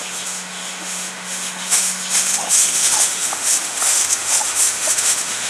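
Hen clucking in low calls, with chicks peeping faintly. From about one and a half seconds in, loud irregular crisp rustling and crackling, typical of the hen scratching through dry grass and leaves.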